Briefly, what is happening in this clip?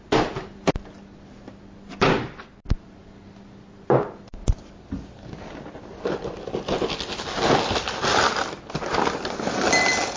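Dry Post Honeycomb cereal poured from its box into a glass tumbler.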